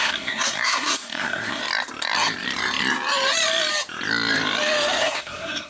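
A group of hungry pigs vocalising continuously, a dense noisy chorus with several drawn-out squeals.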